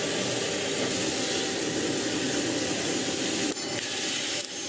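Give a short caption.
Small drum coffee roaster running, with roasted coffee beans rattling and hissing as the stirring arm turns them in the cooling tray.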